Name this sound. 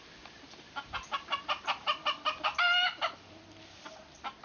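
chicken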